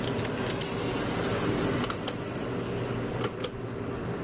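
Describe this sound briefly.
Light, sharp clicks of 3D-printed plastic tourbillon parts being handled on a workbench. The clicks are scattered, and several come in quick pairs.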